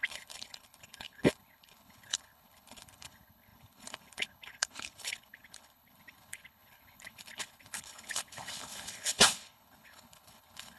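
A single shotgun shot about nine and a half seconds in, the loudest sound by far. Around it are scattered soft rustles in tall grass and faint bird calls.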